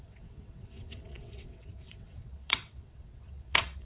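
A small shungite stone tapping on a tablet's glass screen: faint light ticks, with two sharper taps about two and a half seconds in and again a second later.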